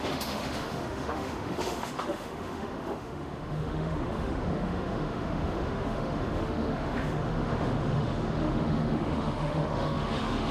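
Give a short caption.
A 1948 St. Louis-built PCC streetcar running on its rails, heard from inside the car: steady rolling noise with clicks of wheels over the track.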